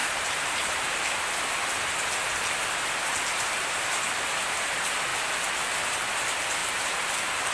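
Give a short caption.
Steady rain falling on grass, leaves and puddled ground: an even hiss with scattered ticks of drops landing close by.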